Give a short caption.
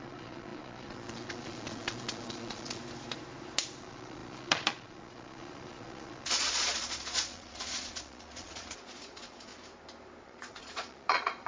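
A wooden spatula scrapes stir-fried corn kernels out of a nonstick frying pan into a ceramic bowl over a steady hum.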